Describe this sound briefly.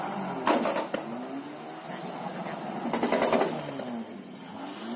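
Street-race car engines revving in short blips.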